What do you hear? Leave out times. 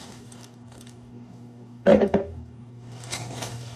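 A ceramic knife chopping celery on a wooden cutting board.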